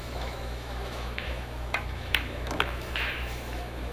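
Sharp clicks of a pool cue striking the cue ball and the balls colliding, four clicks over about a second and a half around the middle, over a steady low hum.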